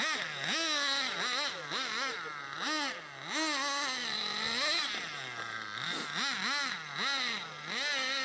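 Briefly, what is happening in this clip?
Small nitro engine of an RC buggy, revved up and down constantly as it is driven.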